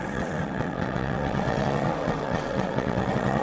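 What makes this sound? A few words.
motorcycle engine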